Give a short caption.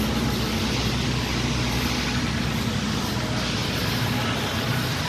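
Steady low hum of a vehicle engine running, over general street traffic noise.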